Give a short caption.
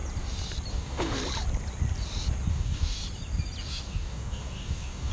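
Water lapping and sloshing against a float tube, with a low rumble of wind on the microphone and faint bird chirps over it.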